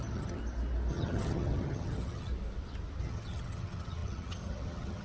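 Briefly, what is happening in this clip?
Low, steady rumble of road traffic and a nearby vehicle engine.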